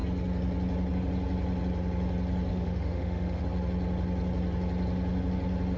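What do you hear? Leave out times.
Mercedes-Benz 450 SL's 4.5-litre V8 idling steadily.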